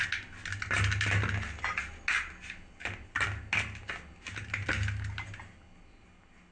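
Metal spoon stirring a ground spice mix moistened with mustard oil in a metal plate, with repeated clicks and scrapes of spoon on metal. The stirring stops about two-thirds of the way through.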